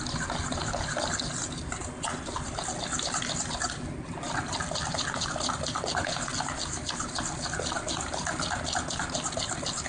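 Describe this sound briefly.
A spoon stirring thin flour batter briskly in a stainless steel bowl: continuous wet sloshing with rapid small clicks and scrapes of the spoon against the metal.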